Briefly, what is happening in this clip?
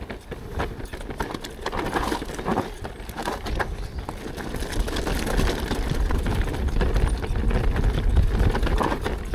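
ProPain Ekano 2 full-suspension mountain bike riding down a rocky trail: the tyres knock and rattle over rocks and slabs without let-up, with wind rumbling on the helmet- or chest-mounted action camera's microphone.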